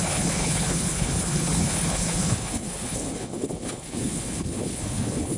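Steam tank locomotive 75 1118 standing with steam hissing loudly, together with a steady low hum. The hiss and hum cut off about two seconds in, leaving a softer, uneven rumble.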